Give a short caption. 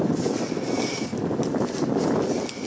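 Knife blade scraping dirt residue off an RV's side wall, in a few slow scraping strokes that swell and fade.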